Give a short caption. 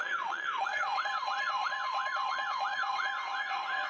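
Several weather alert radios sounding their alarms at once.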